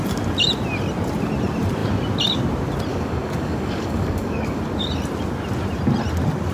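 Gulls calling overhead: a few short, sharp calls about two to three seconds apart, over a steady low rumble.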